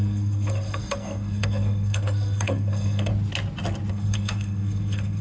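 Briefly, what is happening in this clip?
Irregular light metallic clicks and taps as a Cat pressure-washer pump is pushed and seated onto the engine and its parts are handled, over a steady low hum.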